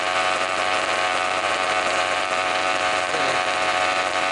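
Smartech 27cc RC truck's small two-stroke gas engine idling steadily, holding an even pitch.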